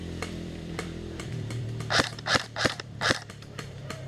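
Airsoft gun firing single shots: five loud sharp pops in quick succession about two seconds in, among fainter scattered pops of other airsoft fire.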